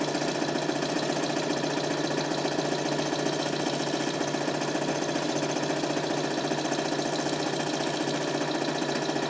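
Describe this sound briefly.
Super 8 film projector running: a steady mechanical whirring clatter with no change throughout.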